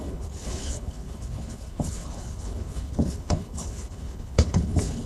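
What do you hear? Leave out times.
Hands mixing and pressing pie dough in a mixing bowl, faint: soft rustling with a few short, irregular knocks as the hands and dough hit the side of the bowl.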